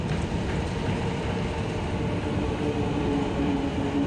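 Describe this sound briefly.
MTR East Rail Line R-Train electric multiple unit pulling into an underground platform behind platform screen doors. Its rumble grows louder.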